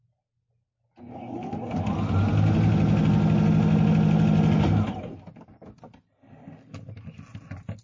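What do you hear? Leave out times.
Electric sewing machine stitching a seam that joins two patchwork squares.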